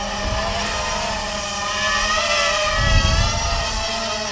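Brushless motors and propellers of a 250-size FPV racing quadcopter whining as it flies low, the pitch wavering up and down with the throttle. A brief low rumble comes about three seconds in.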